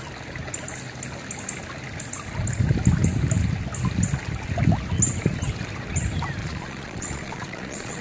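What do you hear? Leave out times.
Shallow creek water trickling and rippling steadily over rocks.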